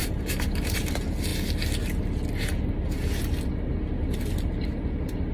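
Close-up chewing of a burger, with short crackly rustles of its paper wrapper, over a steady low hum.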